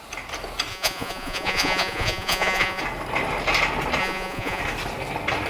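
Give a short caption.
Steel two-ton engine hoist (shop crane) being wheeled across a concrete shop floor.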